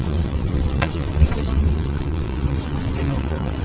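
A small boat's engine running with a steady low drone while the boat moves over the water. A single knock comes a little under one and a half seconds in.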